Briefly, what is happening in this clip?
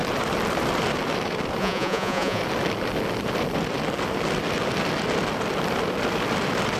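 Steady wind rush over the microphone mixed with the running engine of a motorcycle cruising along a road.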